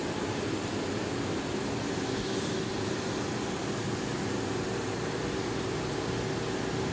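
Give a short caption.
CNC machining center running under flood coolant, a steady splashing hiss and machine hum, as it taps a set-screw hole.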